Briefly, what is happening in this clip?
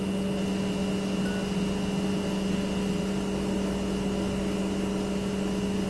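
Steady low hum of room tone.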